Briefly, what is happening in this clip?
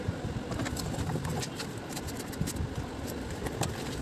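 Screwdriver turning screws out of an air cooler's plastic back panel and the panel being handled, giving scattered small clicks and plastic knocks over a steady low background rumble.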